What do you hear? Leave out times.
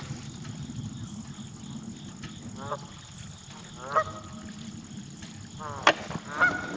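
Geese honking.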